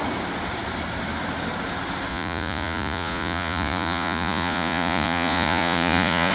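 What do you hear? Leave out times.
Diesel railcar engine running.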